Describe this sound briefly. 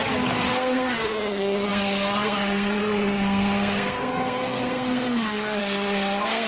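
A 2017 World Rally Car's turbocharged 1.6-litre four-cylinder engine at high revs on a gravel stage.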